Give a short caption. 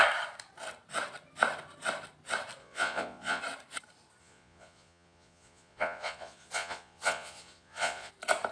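Kitchen knife chopping herbs on a bamboo cutting board, slicing kaffir lime leaves.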